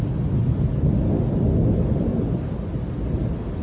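Rolling thunder rumbling low, swelling about a second in and easing off toward the end.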